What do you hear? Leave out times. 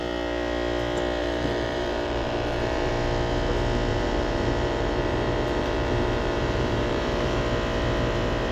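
Trane heat pump outdoor unit switched on: a sudden jolt at start-up.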